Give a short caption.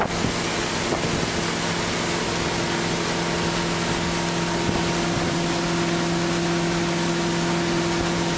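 Tow boat's engine running steadily at speed, a constant hum, under wind buffeting the microphone and the rushing hiss of water from the wake.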